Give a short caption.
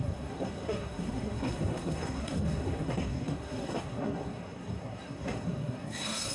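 Passenger train running, heard from an open carriage window: a steady rumble and rattle of the carriages with irregular knocks and clacks from the wheels on the rails.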